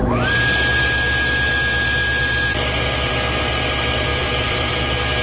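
SawStop table saw switched on: the motor and blade spin up with a quickly rising whine over about half a second, then run steadily at full speed with no wood being cut.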